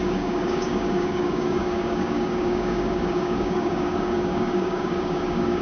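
Solar inverter's cooling fans running steadily at 20% fan speed under a light 300-watt load, a steady whir with a hum. The fans have not shut off at this low load.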